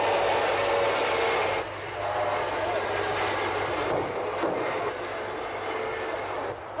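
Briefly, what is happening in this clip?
Workshop din from locomotive boiler repair on an old film soundtrack: a continuous clatter of metalworking tools and machinery with scattered sharper knocks, over a steady low mains hum.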